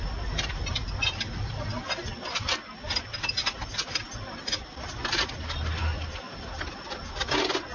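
Steel bars clinking and knocking as they are laid and positioned on a perforated steel welding table: scattered sharp metal clicks, with a heavier clunk near the end, over a low hum.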